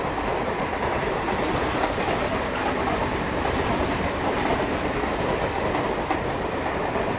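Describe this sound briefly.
Container freight train passing close by, its wagon wheels running over the rails in a steady rumble.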